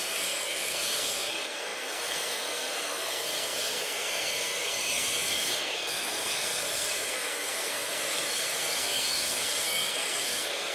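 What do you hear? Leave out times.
Bosch GCM12SD 12-inch sliding miter saw running and cutting through a wooden block, with a shop vacuum drawing dust off through the chute and hose.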